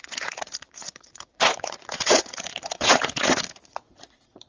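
Trading-card pack wrapper torn open and crinkled by hand: a run of sharp rustling tears, loudest around the middle, dying away to a few light ticks near the end.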